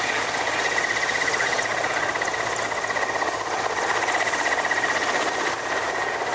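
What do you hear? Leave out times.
Mil Mi-17 helicopter hovering, its twin turboshaft engines and main rotor running steadily: a continuous rotor chop under a steady high whine.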